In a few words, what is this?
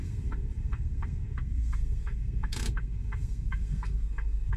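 turn signal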